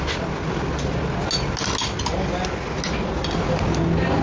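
Metal tools and parts clinking against a Zexel inline diesel fuel injection pump being worked on by hand: a few sharp clinks, bunched together about one and a half seconds in, over a steady low hum.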